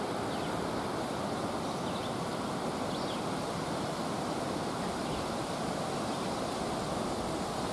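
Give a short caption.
Steady outdoor background noise.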